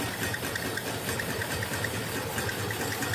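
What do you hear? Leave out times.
Homemade four-cylinder Stirling engine running steadily, its mechanism giving a fast, even clatter.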